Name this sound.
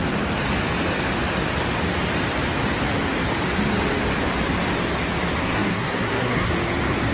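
waterfall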